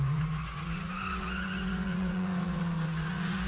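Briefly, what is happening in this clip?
Honda Civic hatchback's engine held at high revs while its tyres squeal and spin in a smoky burnout donut.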